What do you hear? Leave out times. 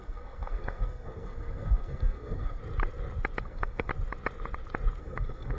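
Movement noise from a camera mounted on a walking German Shepherd: a low rumbling from the harness and body motion.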